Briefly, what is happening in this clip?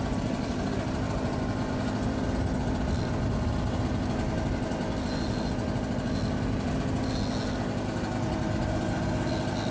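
An engine running steadily at a constant speed, an even drone that does not change, with a few faint clicks over it.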